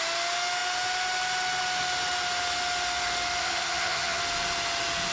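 Makita electric chainsaw spinning up, then running at a steady high whine as it cuts a half-depth notch into an 8x8 cm square timber beam.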